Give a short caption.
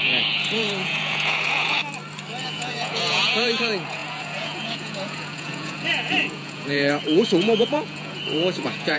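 Several people talking, their voices overlapping, over a steady low hum.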